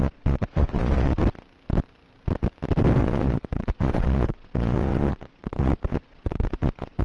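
Loud static hiss and crackle from an analog FPV video link, chopping in and out several times a second as the racing drone's signal breaks up.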